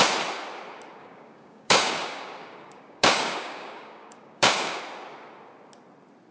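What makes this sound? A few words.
pistol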